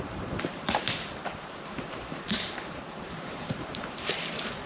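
Small twig campfire crackling, with a few sharp pops, the loudest about two and a half seconds in.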